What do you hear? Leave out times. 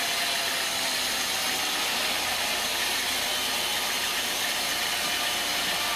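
Vertical band sawmill running and cutting lengthwise through a teak log: a steady machine noise with a held tone over dense noise.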